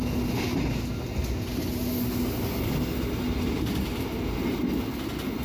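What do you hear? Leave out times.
Moving passenger train heard from inside the coach: a steady low rumble of the wheels running on the rails.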